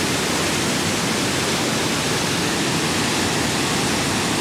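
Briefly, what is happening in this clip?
Manavgat River waterfall: water pouring over a wide, low rock ledge, a loud, steady rushing noise that does not change.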